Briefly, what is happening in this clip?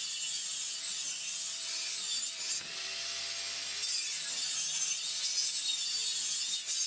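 A few light wooden knocks.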